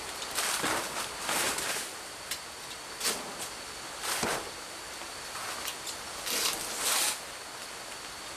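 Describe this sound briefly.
Banana leaf stalks being hacked with a knife.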